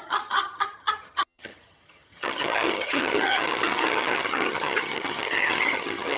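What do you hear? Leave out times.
People laughing, mixed with some talk.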